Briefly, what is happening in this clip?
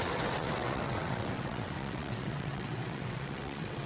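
A large tank truck driving past.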